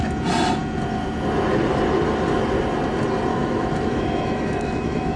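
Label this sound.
electric train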